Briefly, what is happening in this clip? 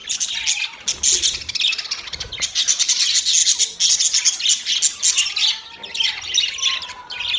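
A flock of budgerigars chattering and squawking together.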